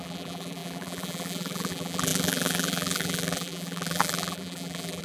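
Go-kart's small engine running as the kart circles. It gets louder for about a second and a half from about one and a half seconds in. There is one brief sharp sound about three and a half seconds in.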